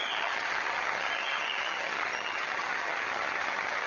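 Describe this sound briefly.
Large audience applauding steadily in a big hall.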